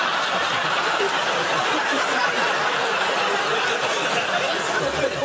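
Studio audience laughing, a steady crowd laugh that thins out near the end.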